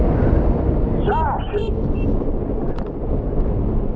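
Wind buffeting the microphone of an electric bike ride, with steady rumbling road noise, a short laugh about a second in and a single click near the end.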